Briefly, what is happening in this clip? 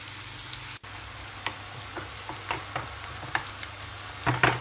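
Onion, garlic and diced red capia pepper sizzling in oil in a nonstick frying pan, stirred with a wooden spoon that scrapes and clicks against the pan.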